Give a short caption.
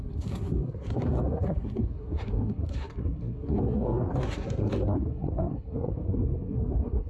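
Strong wind buffeting the microphone.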